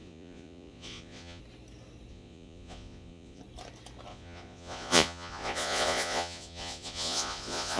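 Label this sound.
plastic bag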